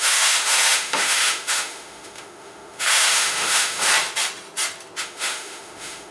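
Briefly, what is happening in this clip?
Metal spoon scraping and clinking against a stainless-steel pot as pieces of soya chaap are stirred in water, in irregular bursts.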